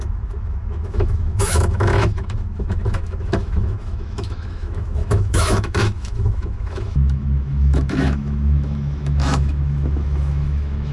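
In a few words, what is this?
zip tie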